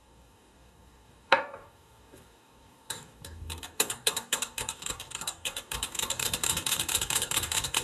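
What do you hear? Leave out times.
Wire whisk beating an egg yolk into melted butter, cream cheese and milk in a glass Pyrex measuring cup, its wires clicking rapidly against the glass.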